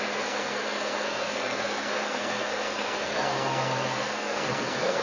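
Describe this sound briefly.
Handheld hair dryer running steadily, a constant rush of blown air over a low motor hum, drying wet acrylic paint on a wooden board.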